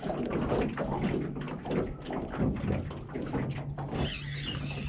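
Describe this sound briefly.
Irregular knocks and clatter of gear being handled in a small fishing boat, with water lapping against the hull.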